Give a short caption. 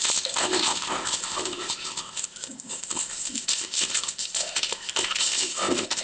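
Thin clear plastic bag crinkling and crackling as hands handle a card inside it, a dense run of irregular crackles.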